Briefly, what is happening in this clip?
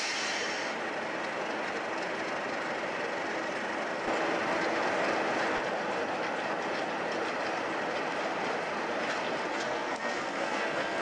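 Class 37 diesel-electric locomotives with English Electric V12 engines running as they move through a depot yard, a loud steady engine drone with faint whining tones.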